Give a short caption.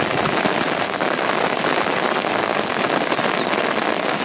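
Heavy rain falling steadily on waterlogged ground, a dense even hiss of countless drops.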